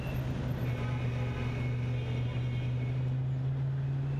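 Car engine running steadily at low road speed: a constant low drone that holds one pitch throughout.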